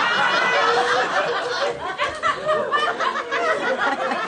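Audience laughing together after a punchline, the laughter easing off about two seconds in.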